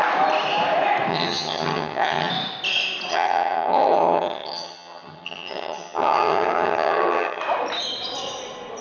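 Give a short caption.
Live sound of a basketball game in a gym.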